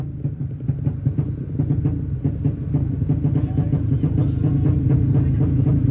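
Racing motorcycle engine running rough, its steady low drone broken by rapid, irregular pops and growing louder: the stutter (brebet) of an engine misfiring.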